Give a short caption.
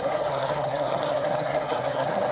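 Brother Pacesetter ZU2-605 electric sewing machine running steadily at speed, its needle stroking rapidly and evenly as it sews a decorative stitch through denim.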